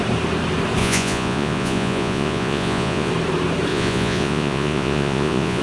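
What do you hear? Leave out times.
Steady machine hum with a constant low tone.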